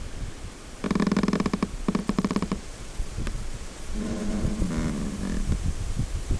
Assesse, Belgique - sorbier craque près d'Yvoir
wind blows and make an old sorbier long young branch crack on his old trunk
Assesse, Belgium, 24 August 2015